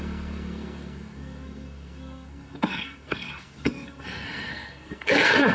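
A low steady hum, then three sharp clicks about half a second apart, followed near the end by a person's loud, short cough-like vocal sound that falls in pitch.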